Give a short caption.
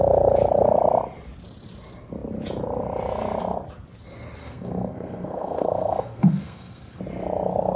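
A black domestic cat purring very loudly.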